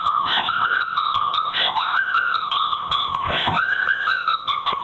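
A rapid run of loud, high-pitched whining cries, each sliding up and then down in pitch, with sharp clicks scattered among them; they stop just after the end.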